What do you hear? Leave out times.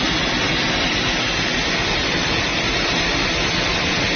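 Large sawmill band saw running and sawing through an old teak log: a loud, steady, even hiss with a faint low hum underneath.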